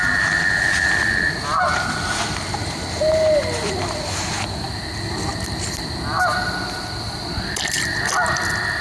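Frogs calling at night: a long, even trill near the start and again near the end, with short croaks in between.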